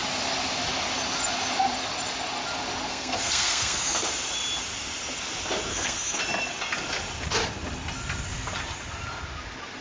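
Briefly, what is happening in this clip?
Small electric locomotive and van rolling slowly past at low speed: scattered sharp knocks from the wheels and running gear over the track, under a steady rumble.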